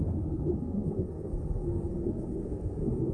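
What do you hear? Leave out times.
Underwater noise picked up by an action camera in its waterproof housing: a steady, muffled low rumble of water and bubbles.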